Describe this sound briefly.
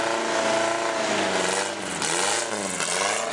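Riley 12/4 racing car's 1.5-litre four-cylinder engine being revved again and again, its pitch rising and falling with each blip of the throttle.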